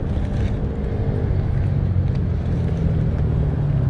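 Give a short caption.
Road traffic.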